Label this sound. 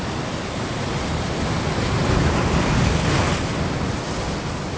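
ocean waves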